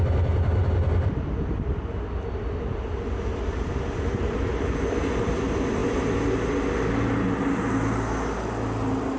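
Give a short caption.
Passenger trains running past on the track, the sound changing abruptly several times.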